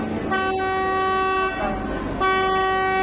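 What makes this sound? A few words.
boat horn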